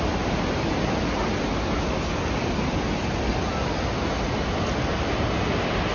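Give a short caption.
Steady rush of a large waterfall, Niagara's Horseshoe Falls, as an even, unbroken wash of falling water heaviest in the low end.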